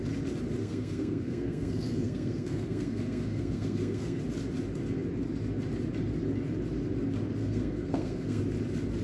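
A steady low hum, with soft wet rubbing as a lathered cat's fur is scrubbed by rubber-gloved hands.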